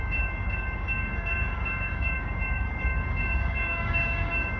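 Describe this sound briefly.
Distant diesel freight train approaching: a steady low rumble with several steady high-pitched tones.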